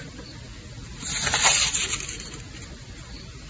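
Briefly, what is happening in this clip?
Watercolor paintbrush stroking across textured watercolor paper.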